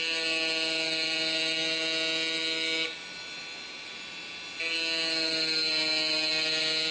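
A diamond tip on a small rotary tool grinding into a glass tumbler, in two stretches of a steady, high buzzing grind. The first lasts about three seconds and the second about two and a half. Between them the tool's fainter motor buzz carries on.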